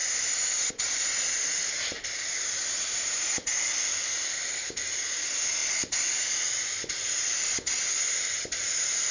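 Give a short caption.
Gravity-feed paint spray gun hissing steadily as it lays a light, dusty first coat of base paint on a car panel. The hiss cuts out briefly several times between passes.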